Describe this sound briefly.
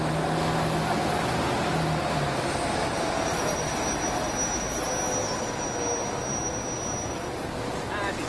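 Fire truck siren winding down.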